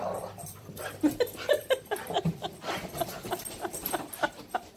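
Two dogs playing over a toy: a quick, irregular run of short dog sounds and clicks, several a second, easing off near the end.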